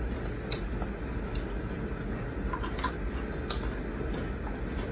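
Chewing of crunchy chocolate sandwich cookies: a few scattered crisp clicks and crunches over a low steady hum.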